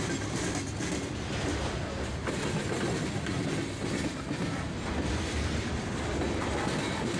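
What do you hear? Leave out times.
Freight train of Herzog open-top hopper cars rolling past close by, the steel wheels clacking steadily over the rails.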